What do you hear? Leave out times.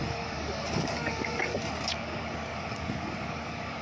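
Heavy diesel engine idling steadily.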